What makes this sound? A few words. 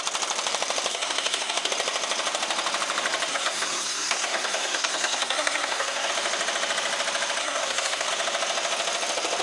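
power hammer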